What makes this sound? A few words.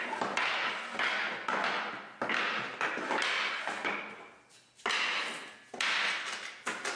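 wooden blocks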